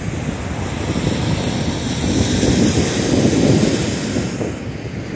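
Wind buffeting the microphone over the wash of ocean surf, swelling about two and a half seconds in and easing off again.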